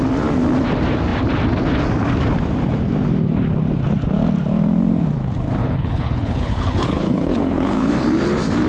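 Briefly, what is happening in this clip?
Motocross bike engine at race pace, its pitch rising and falling as the rider works the throttle and gears. It is heard up close from a helmet-mounted camera.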